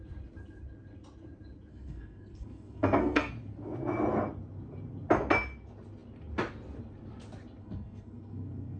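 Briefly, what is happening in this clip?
Kitchen clatter: pots, dishes and metal cutlery knocking and clinking in a run of separate sharp knocks.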